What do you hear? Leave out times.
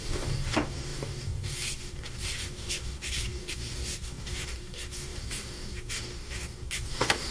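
Quick, light scratching and rustling of paper and a small cardboard box handled close by, over a faint steady hum.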